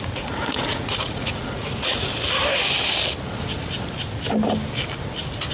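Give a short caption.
Soft rustling and scraping of nylon mesh netting as a needle and thread are worked through it by hand, with scattered small clicks.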